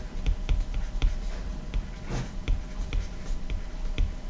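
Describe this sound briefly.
A stylus tapping and scratching on a tablet's glass screen during handwriting: a continuous run of small irregular clicks and soft low knocks, over a faint steady hum.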